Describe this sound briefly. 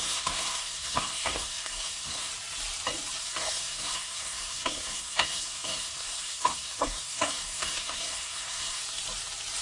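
Sliced onion, carrot and fried fish cakes sizzling as they are stir-fried in a nonstick frying pan, with a wooden spatula scraping and tapping against the pan.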